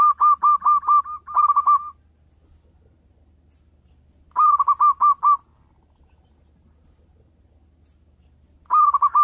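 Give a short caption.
Zebra dove (perkutut) cooing.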